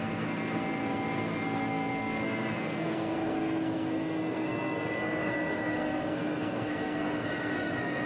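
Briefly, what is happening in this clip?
Boeing 747-400's turbofan engines heard from inside the cabin during the climb after takeoff.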